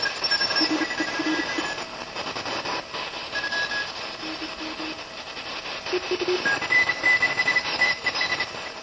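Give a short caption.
Shortwave radio receiver tuned near 3.515 MHz, in the Morse (CW) end of the 80-metre amateur band: keyed Morse code tones at several different pitches over steady static hiss, coming and going as the dial is moved.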